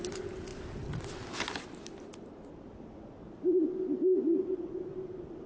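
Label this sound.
hoot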